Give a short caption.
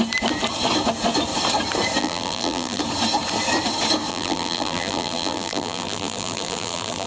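Steam hissing steadily from a narrow-gauge steam locomotive, heard from its footplate.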